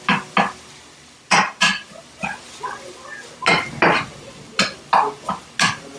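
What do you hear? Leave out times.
A cooking utensil scraping and clinking against a frying pan as sloppy joe filling is stirred, in a string of irregular sharp strokes.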